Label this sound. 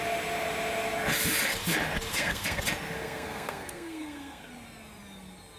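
vacuum cleaner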